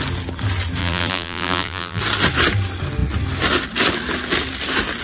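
Clear plastic wrapping around printed circuit boards crinkling and rustling in irregular bursts as the boards are handled.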